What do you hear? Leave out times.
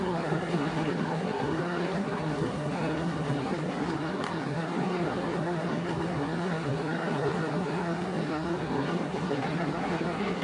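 Steady cabin noise of an Airbus A330 taxiing, its Rolls-Royce Trent 700 engines running at low power with the airframe rumbling over the taxiway, heard from inside the cabin.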